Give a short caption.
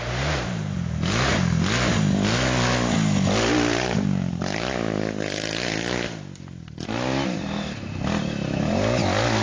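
Enduro dirt bike engines revving hard, the pitch rising and falling as the throttle opens and closes through gear changes, one bike after another.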